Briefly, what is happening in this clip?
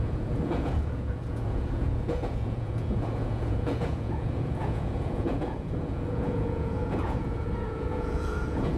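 Running sound inside the passenger cabin of a JR 115-series electric multiple unit (motor car KuMoHa 115-302): steady hum of the traction motors and rumble of the wheels, with repeated clacks as the wheels pass over rail joints.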